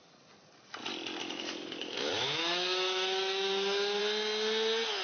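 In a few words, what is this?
chainsaw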